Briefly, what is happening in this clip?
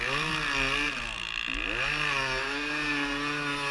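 Snow bike engine running hard through deep powder, its pitch rising and falling over and over as the throttle is opened and eased.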